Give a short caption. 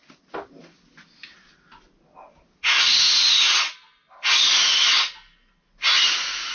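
Clarke Air Industrial compressor's electric motor and pump running.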